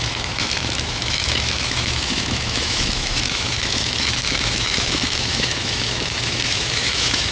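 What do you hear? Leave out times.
Steak sizzling on the grate of a charcoal kettle grill, a steady hiss of fat frying over hot coals with many small pops and crackles.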